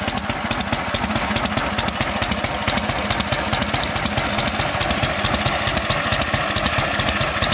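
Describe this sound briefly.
1947 Harley-Davidson Knucklehead's overhead-valve V-twin engine idling steadily through its chrome exhaust pipes, an even run of firing pulses.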